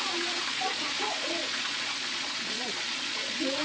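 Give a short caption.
Pieces of fish frying in hot oil in a wok, a steady sizzle throughout.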